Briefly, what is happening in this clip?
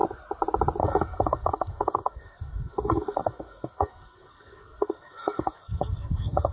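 Wind buffeting the camera microphone in irregular gusts.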